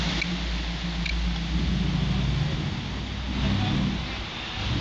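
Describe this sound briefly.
Jet boat with twin V8 engines running below, a low steady engine rumble under a wide rush of churning water and wind noise.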